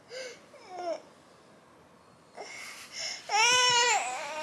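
Newborn baby crying in short bouts: a few brief whimpering cries, a short lull, then a louder high-pitched wail about three and a half seconds in that trails into more crying.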